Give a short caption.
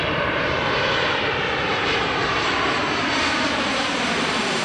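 Boeing 737-900's CFM56-7B turbofan engines on landing approach, passing low directly overhead.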